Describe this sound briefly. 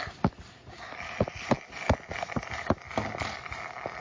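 Rapid, irregular knocking and rattling as a LEGO toy truck and the camera are shaken about on a carpeted floor, over a continuous noisy rumble.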